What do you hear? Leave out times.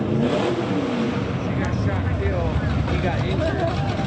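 A slow procession of classic cars driving past, their engines rumbling steadily, with a car revving up now and then.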